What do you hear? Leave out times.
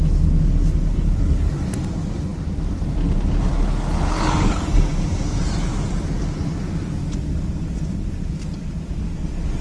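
Road noise heard from inside a moving car: a steady low rumble of engine and tyres.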